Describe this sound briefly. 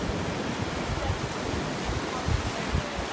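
Ocean surf breaking and washing up the beach, with wind buffeting the phone's microphone in low rumbles.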